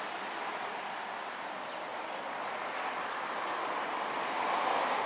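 Steady rushing noise of passing vehicle traffic, swelling louder near the end.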